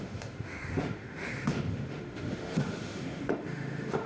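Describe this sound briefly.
Heavy fish knife chopping through the flesh of a large barrier trevally.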